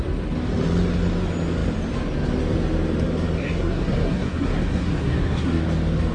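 Engine of a lifted Toyota four-wheel-drive wagon running steadily under load as it climbs a rocky dirt track and passes close by.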